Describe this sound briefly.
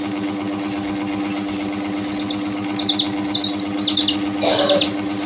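Young domestic chicks peeping.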